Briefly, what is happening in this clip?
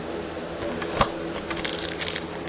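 Trading-card box and foil-wrapped pack handled on a stone countertop: light handling noise with a few sharp clicks.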